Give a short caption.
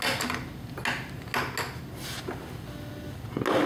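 Irregular sharp metal clicks and taps from a small deep socket and hand tools working against a two-stroke engine's piston to push out the wrist pin.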